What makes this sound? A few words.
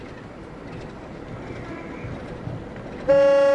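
train horn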